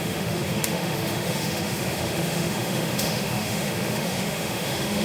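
Par-fried baby potatoes deep-frying a second time in hot oil in a kadhai: a steady sizzle over a steady low rumble, with a few faint crackles.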